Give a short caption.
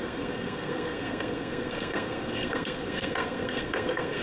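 Small sharp metallic clicks as a screw is turned by hand into the edge of a laminated particleboard furniture panel with a small hand tool.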